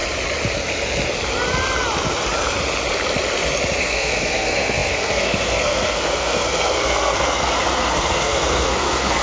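Steady rushing splash of a pond's spray fountain, its jet of water falling back onto the surface, getting a little louder toward the end. A short chirp about one and a half seconds in.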